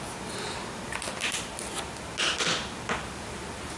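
Small plastic clicks and taps from a pen and a disposable tattoo tip being handled on a tabletop: a few light ticks just after a second in, two sharper clicks around the middle, and one more soon after.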